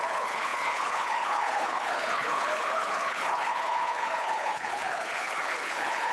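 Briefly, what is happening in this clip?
Audience applauding steadily, with several voices cheering and whooping over the clapping.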